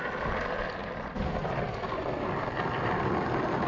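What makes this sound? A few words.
skateboard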